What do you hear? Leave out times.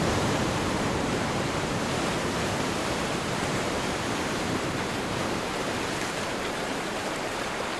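Ocean surf.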